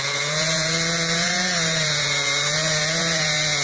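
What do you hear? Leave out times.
Gas chainsaw running at high revs while cutting into a tree trunk near its base. Its pitch falls and rises again several times.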